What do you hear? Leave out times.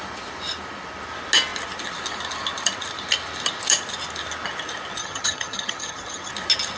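A spoon clinking against a small dish while a mustard dipping sauce is mixed.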